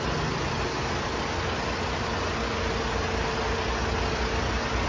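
Hino Dutro truck's diesel engine idling steadily: a low, even rumble with a steady hiss over it.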